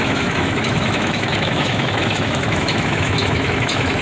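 Cat 305 mini excavator's diesel engine running steadily, heard from the operator's seat. It runs without stumbling now that the fuel system that let it suck air and lose prime has been resealed.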